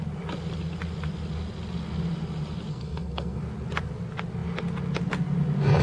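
Scattered faint clicks of an SJ7000 action camera's buttons being pressed, over a steady low buzzing hum. A man's voice comes in near the end.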